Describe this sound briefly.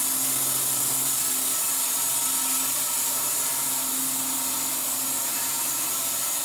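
Electric band sawmill running steadily as its blade cuts through a log, a constant hiss of the cut over a steady motor hum.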